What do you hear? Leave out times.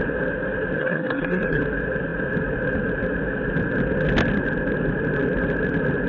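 Wind buffeting and road and tyre noise picked up by a camera mounted on a racing bicycle riding in a peloton, loud and steady.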